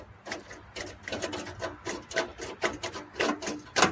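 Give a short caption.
Ratchet wrench clicking in irregular runs of quick clicks as a bolt is tightened.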